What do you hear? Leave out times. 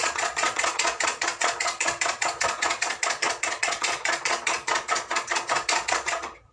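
Raw eggs being beaten briskly with a spoon in a bowl.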